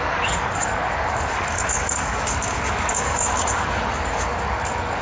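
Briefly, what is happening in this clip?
Early-morning rural outdoor ambience: a steady low rumble and hiss of distant background noise.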